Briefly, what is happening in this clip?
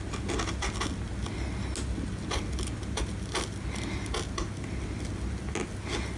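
A half-inch bench chisel pushed by hand into wood, paring out a recess: faint, irregular crisp clicks and scrapes as the fibres are cut and chips break away, over a low steady hum.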